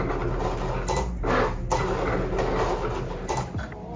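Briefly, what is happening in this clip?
Cricut cutting machine cutting heat transfer vinyl on its mat: the carriage and roller motors whir in short runs that shift in pitch, with a few brief pauses as the blade traces the design.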